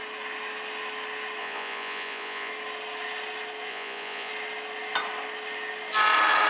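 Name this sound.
jointer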